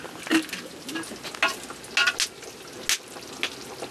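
A metal ladle stirring and scraping in a large metal cooking pot of steaming rice over a wood fire, with several sharp clanks of the ladle against the pot, the loudest about three seconds in.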